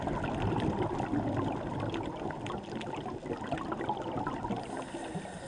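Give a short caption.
Scuba diver breathing through a regulator underwater.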